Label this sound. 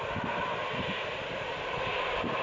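jet engine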